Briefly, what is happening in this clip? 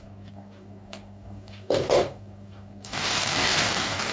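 Hands unpacking a cardboard box.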